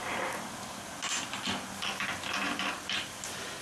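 Steel chuck key working the jaw screws of a four-jaw lathe chuck as two jaws are loosened: a series of sharp metallic clicks and clinks, the loudest about a second in.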